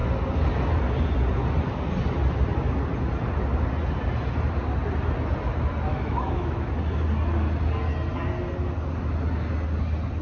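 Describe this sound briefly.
Steady low rumble of a long subway-station escalator running as it carries riders down.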